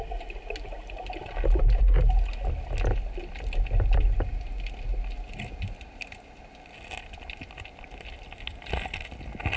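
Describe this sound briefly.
Underwater sound picked up through an action camera's waterproof housing on a speargun during a breath-hold dive: a heavy low rumble of water moving past the housing, with many short knocks and clicks from the diver's movements and gear.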